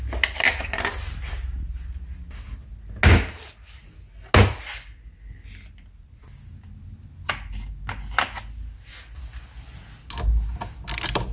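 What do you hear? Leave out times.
Hand tools and a plastic socket-set case being handled.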